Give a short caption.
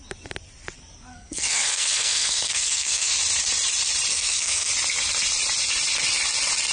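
Pangas catfish steaks frying in hot oil in an iron wok. A few light clicks and taps come first.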